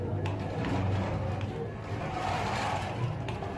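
Toy remote-control car's small electric motor and gears whirring as it drives over a concrete floor, swelling and easing as it speeds up and slows.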